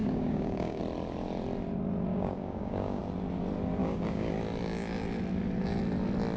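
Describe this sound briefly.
Triumph Tiger motorcycle engine running under way in the gears, heard from the rider's seat, with wind rushing over the microphone.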